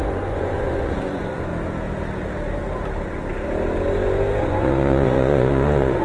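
Motor scooter's engine pulling along, its pitch rising steadily over a few seconds, dropping about six seconds in as the throttle eases, then climbing again near the end, over a steady low rumble.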